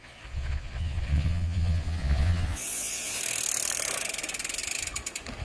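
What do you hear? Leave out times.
Mountain bike rolling along a dry dirt trail.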